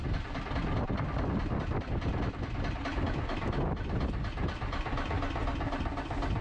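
Small fishing boat's engine idling with a steady low rumble.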